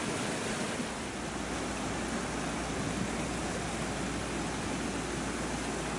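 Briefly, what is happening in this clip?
Steady rush of water spilling over a low weir, an even unbroken noise.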